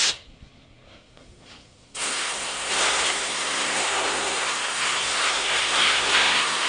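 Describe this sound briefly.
Airbrush hissing as it sprays paint.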